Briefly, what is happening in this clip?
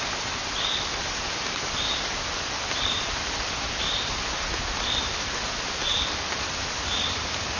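Steady gentle rain.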